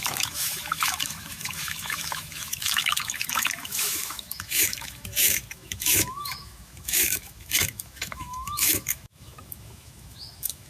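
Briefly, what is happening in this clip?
Hands swishing and rubbing leafy greens in a basin of water.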